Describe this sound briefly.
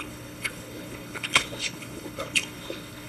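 Close-up chewing of gamjatang (Korean pork-bone stew).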